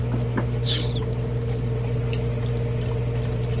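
Beef stock poured from a carton into a pot of cooked ground turkey and mushrooms: a faint, steady pour, with a brief hiss about a second in, over a low steady hum.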